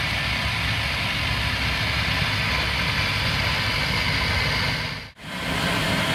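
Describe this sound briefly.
Philips food processor running steadily as its blade purées soft roasted tomatoes, peppers and eggplant into a sauce.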